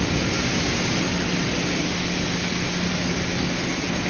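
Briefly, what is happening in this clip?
Handheld angle grinder running steadily with a constant whine, its disc cutting and grinding into the steel of a machine base.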